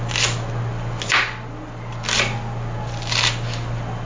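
Kitchen knife chopping a red onion on a hard counter: four separate cuts about a second apart, the second one the loudest.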